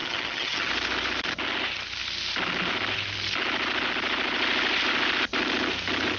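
Bursts of automatic machine-gun fire: a fast, continuous rattle broken by short pauses, loudest in the middle and cutting out briefly about five seconds in.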